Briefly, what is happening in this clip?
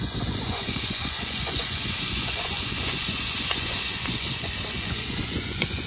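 Food sizzling and crackling in a hot pan as it fries, a steady hiss.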